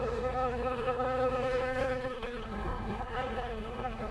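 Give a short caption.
Suzuki GSX-R sportbike's inline-four engine running at a steady highway cruise, with a low wind rumble.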